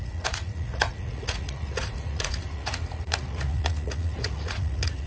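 Raw red rice grains crunching between the teeth as a mouthful is chewed, in sharp cracks about twice a second.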